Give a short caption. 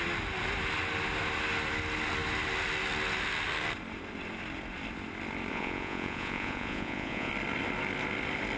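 Motorcycle engine running at road speed, its pitch rising and falling several times as the rider works the throttle, under heavy wind noise on the microphone.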